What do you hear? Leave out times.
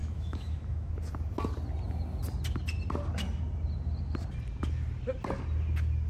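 Tennis balls struck by rackets and bouncing on a hard court during a hitting drill.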